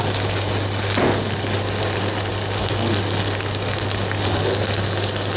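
Onions, garlic and cherry tomatoes frying in a pan, a steady soft sizzle, with a few faint taps of a knife cutting pancetta on a wooden board.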